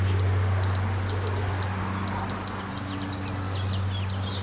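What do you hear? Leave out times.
Outdoor ambience with a run of short high ticks throughout and faint bird chirps.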